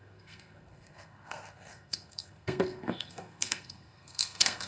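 Clear plastic shrink-wrap on a smartphone box being slit with a small blade and pulled loose. After about a second of quiet comes a run of scratchy rustles and crinkles, with a few sharp louder crackles in the second half.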